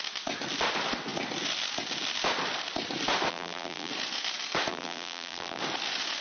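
Aerial fireworks bursting in quick succession: a dense, continuous crackle with several sharp, louder bangs breaking through it.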